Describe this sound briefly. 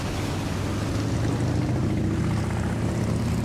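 Wind buffeting the microphone over choppy open water, with the wash of waves.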